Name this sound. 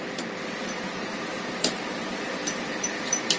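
torque wrench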